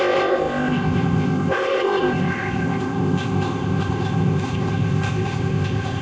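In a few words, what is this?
freight train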